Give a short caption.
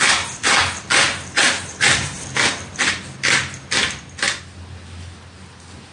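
Hand pepper mill grinding black peppercorns into a bowl.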